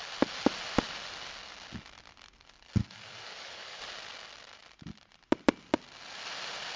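Fireworks display: shells bursting into white glittering stars, giving a hiss that swells and fades about three times. Sharp bangs and duller thumps are scattered through it, with a quick cluster of three loud bangs about five and a half seconds in.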